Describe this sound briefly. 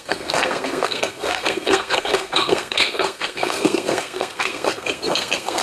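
Close-miked eating with the mouth open: steady wet chewing, crunching and smacking of rice and Korean side dishes.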